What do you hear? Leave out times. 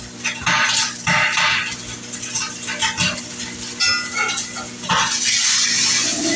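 Cookware clatter: a metal utensil knocking and scraping in a frying pan on the stove, with irregular clinks and clanks.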